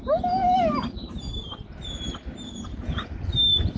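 A German Shepherd dog whining: one drawn-out whine rising and falling in pitch near the start, then a string of short, thin, high-pitched whimpers.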